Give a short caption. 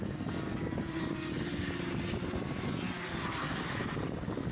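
Racing kart engines running hard on a road course, their pitch rising and falling in several passes as the karts accelerate and lift through the corners.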